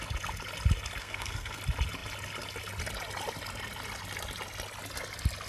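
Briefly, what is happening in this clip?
Water trickling steadily into a garden pond.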